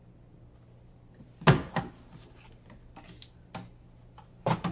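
The punch of a We R Memory Keepers 1-2-3 Punch Board is pressed down through cardstock. The loudest is a sharp snapping click about one and a half seconds in, with smaller clicks and knocks of the board and paper after it.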